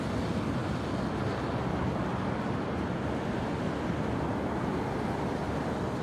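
Steady, even rushing noise of outdoor city ambience: wind and distant traffic, with no distinct events.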